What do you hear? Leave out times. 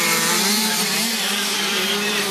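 Motocross bike engines running on the track.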